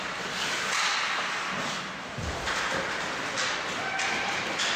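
Ice hockey play in an echoing rink: sharp knocks and cracks of puck and sticks against the boards, the loudest about a second in, with a dull thud midway, over steady arena noise.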